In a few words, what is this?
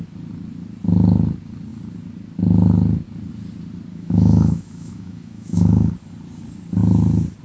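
cat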